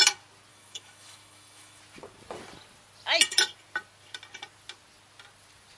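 Metal barbecue tongs clinking: a sharp, ringing clink just after the start, then a few lighter clicks about three and a half to four and a half seconds in.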